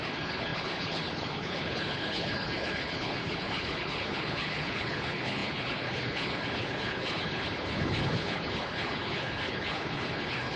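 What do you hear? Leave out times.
Steady, loud roar of a very large oil tanker's engine room, its machinery running together.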